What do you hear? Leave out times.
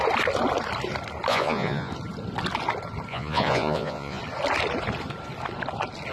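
Wind on the microphone over open lake water, with irregular splashes and slaps of water.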